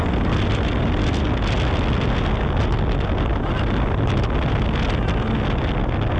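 Side-by-side UTV driving over a rough dirt offroad track, heard from inside the open cab: steady engine noise with heavy wind buffeting on the microphone and frequent knocks and rattles from bumps.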